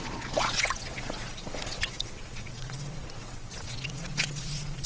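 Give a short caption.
Slush and water sloshing and crackling in an ice-fishing hole as a small pike is let go back into it, with a few sharp clicks of ice; a man's voice hums low and quietly.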